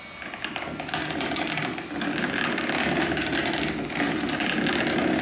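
Electric hand mixer running with its beaters in a plastic bowl of cake mixture, whirring with a steady clicking rattle; it gets louder about two seconds in.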